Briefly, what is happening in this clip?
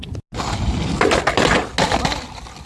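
Skateboard on a concrete sidewalk.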